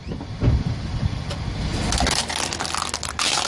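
Plastic toy pistol cracking and crunching under a rolling car tyre, in two bursts of snapping, about one and a half seconds in and again, louder, near the end, over a low rumble.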